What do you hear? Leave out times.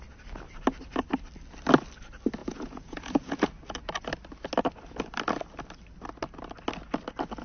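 German Shepherd panting.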